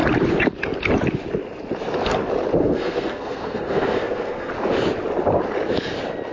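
Sea water rushing and splashing hard against a boat's hull right at the microphone, in a dense, uneven wash of spray and slaps, with wind buffeting the microphone.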